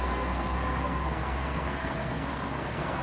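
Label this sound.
truck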